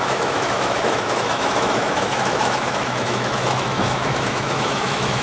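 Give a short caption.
HO-scale Roco model of an NS 1100 electric locomotive running with its train on the layout track: a steady low motor hum with the rolling noise of the wheels on the rails.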